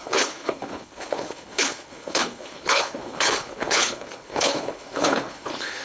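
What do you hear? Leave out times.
A pair of pants being torn apart by hand.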